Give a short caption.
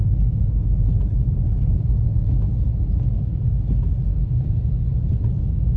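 Steady low rumble of a car's tyre and road noise, heard from inside the cabin while driving on a snow-covered road, with faint irregular ticks over it.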